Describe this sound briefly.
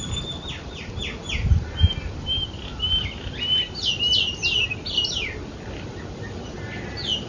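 Small birds chirping: runs of short, quick, downward-sweeping high chirps, a pause.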